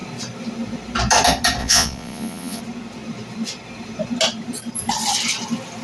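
A metal fork and a nonstick frying pan of rice clinking and knocking, with a cluster of knocks about a second in as the pan is set down on the gas stove's grate. A lighter click and a brief scrape follow near the end.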